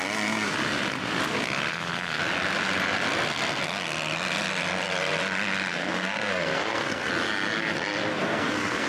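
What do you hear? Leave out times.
Motocross bike engines revving hard, rising and falling in pitch as the bikes accelerate and shift on a dirt track.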